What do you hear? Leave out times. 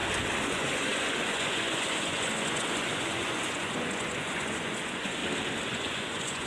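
Steady hiss of sea water washing along the shore.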